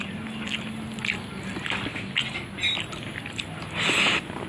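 Close-up mouth sounds of eating rice and fish curry by hand: wet chewing with sharp lip smacks and clicks, the loudest about two and a half seconds in, and a short rushing noise near the end as another handful goes into the mouth.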